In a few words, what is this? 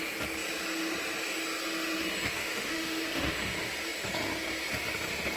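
hand mixer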